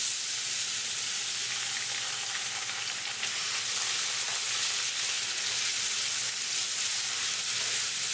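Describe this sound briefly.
Ginger-garlic paste sizzling in hot oil with mustard and cumin seeds in a non-stick kadai, stirred with a spatula.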